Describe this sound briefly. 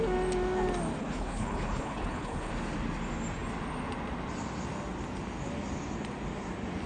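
Steady road traffic: cars and a lorry driving past on the roadway.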